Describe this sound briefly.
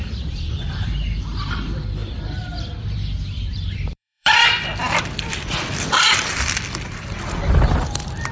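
Pet parrots and other birds calling.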